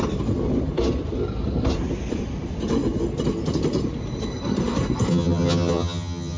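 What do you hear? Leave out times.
Class 333 electric multiple unit running alongside the platform, its rumble building as the cab draws level.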